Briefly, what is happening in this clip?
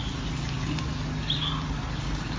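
A few short, high bird chirps, over a low steady rumble with a few sharp clicks.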